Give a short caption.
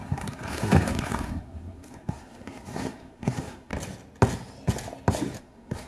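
Knife cutting food on a paper plate.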